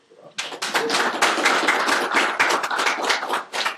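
Audience applauding: many hands clapping together, starting about half a second in and thinning out near the end.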